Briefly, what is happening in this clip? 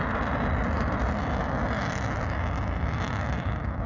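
Jet aircraft flying past overhead, a loud, continuous rush and rumble that swells and fades, its pitch sweeping slowly as it passes. Wind is buffeting the microphone.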